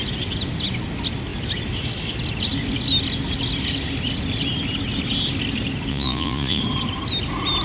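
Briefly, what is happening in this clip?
Many small birds chirping and trilling in a busy, overlapping chorus over a steady low background rumble.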